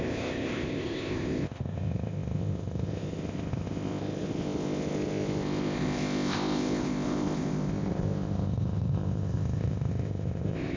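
Dirt bike engine running at low speed over rocky ground, its revs rising and falling as the rider feeds throttle. It revs up hardest about two thirds of the way in, as the bike climbs a rock.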